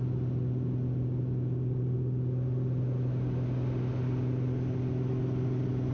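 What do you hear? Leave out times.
Steen Skybolt biplane's piston engine and propeller running at a steady cruise setting, a constant drone heard from the open cockpit. A rush of air noise lies over the drone and thins out a few times.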